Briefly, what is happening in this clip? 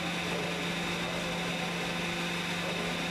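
Steady mechanical hum of laboratory test-rig machinery: a low drone with a few higher tones held level throughout, with faint voices talking in the background.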